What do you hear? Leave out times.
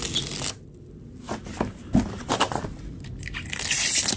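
Clear plastic stretch wrap being cut and torn off a rolled rubber bed mat.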